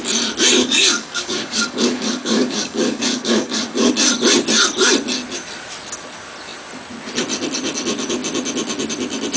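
Hacksaw blade sawing back and forth on the hardened steel shackle of a Kryptonite 11 STD U-lock, the blade barely biting into the super-hard steel. About two scraping strokes a second at first, a short pause about five and a half seconds in, then a run of short, quick strokes.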